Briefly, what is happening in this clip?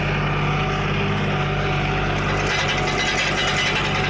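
Dongyang T553 tractor's diesel engine running steadily while pulling a moldboard plough through a flooded paddy, not labouring: the owner credits a well set-up plough for the light load.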